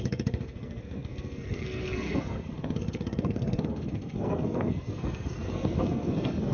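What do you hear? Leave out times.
Wind buffeting the microphone of a handlebar-mounted camera on a road bicycle riding at speed.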